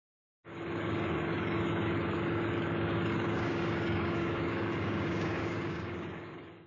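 Inboard engine of a motorized outrigger boat (bangka) running steadily under way, holding one constant pitch. It starts abruptly under half a second in and cuts off just before the end.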